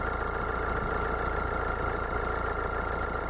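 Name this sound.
diesel engine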